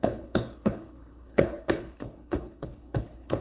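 Knife repeatedly stabbing into raw chicken pieces in a bowl, poking holes so the chicken fries better: a quick series of sharp taps, about three a second, with a short pause a little past half a second in.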